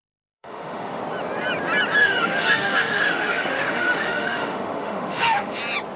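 A flock of birds calling, many short chattering calls overlapping over a steady background noise, starting about half a second in. Near the end come two louder, sharper calls that fall in pitch.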